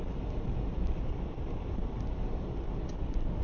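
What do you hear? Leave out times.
Steady low rumble of a car driving on a snowy road, heard from inside the cabin: engine and tyre noise at an even speed, with faint scattered ticks.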